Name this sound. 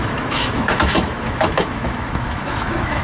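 wood handling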